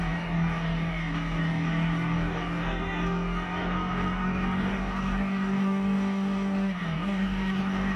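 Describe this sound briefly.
Motorcycle engine running at cruising speed under the rider, with wind rush on the microphone.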